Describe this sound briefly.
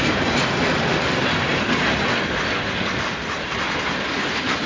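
Freight cars of a CN freight train rolling past on the rails.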